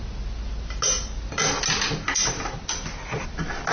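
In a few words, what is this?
light fixture housing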